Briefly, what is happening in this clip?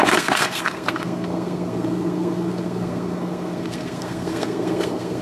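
Rustling and knocking of a camera being handled and set down.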